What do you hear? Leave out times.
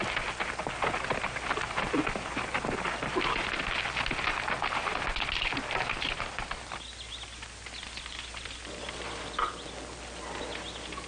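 Horse galloping.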